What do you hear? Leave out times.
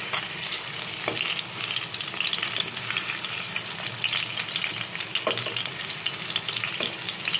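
Whole potatoes frying in hot mustard oil in a kadai: a steady sizzle full of small pops. A wooden spatula turns them.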